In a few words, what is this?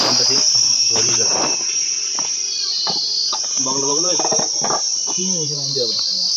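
insects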